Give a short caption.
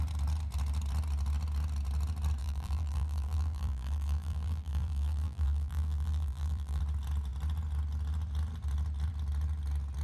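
Engine of a modified garden pulling tractor running steadily with a deep, strong low rumble.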